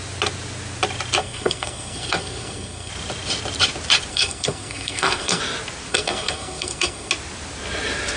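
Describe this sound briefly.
Irregular small clicks and taps of a small screwdriver and screws being handled on a computer motherboard, over a low steady hum.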